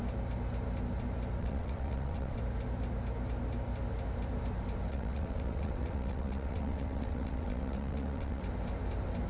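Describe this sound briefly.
Diesel engine of a Tadano ATF 180G-5 all-terrain crane running steadily at an even speed, with no revving.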